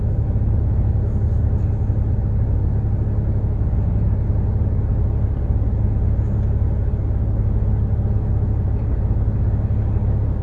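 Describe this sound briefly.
Mercedes ML engine idling steadily, a low even rumble heard from inside the cabin, with a few faint ticks.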